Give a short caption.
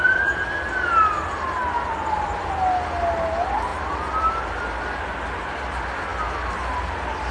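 Emergency-vehicle sirens wailing, two of them overlapping.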